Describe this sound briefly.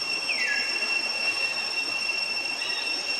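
Steady, high-pitched drone of forest insects, unbroken and even.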